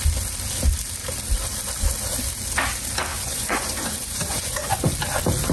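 Garlic and onion sizzling in hot oil in a frying pan, with a utensil stirring and now and then scraping or knocking against the pan.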